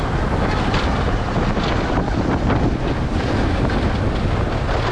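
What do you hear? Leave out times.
Wind rushing over the microphone on a Vekoma suspended family coaster train in motion, with the train's wheels running along the steel track underneath, loud and steady throughout.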